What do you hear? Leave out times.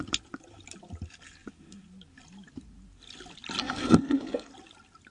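Muffled underwater sound in a swimming pool.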